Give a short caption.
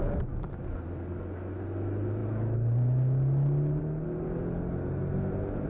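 Mitsubishi Lancer Evolution's turbocharged 4G63 four-cylinder engine heard from inside the cabin, its note rising and falling repeatedly as the driver works the throttle.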